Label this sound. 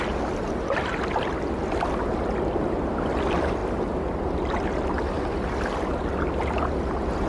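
waves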